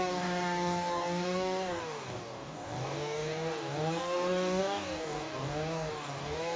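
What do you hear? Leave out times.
Gas chainsaw with a narrow carving bar cutting into a wooden carving, its engine pitch dropping and climbing back again several times as the throttle is eased and opened.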